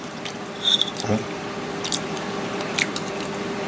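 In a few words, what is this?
spoon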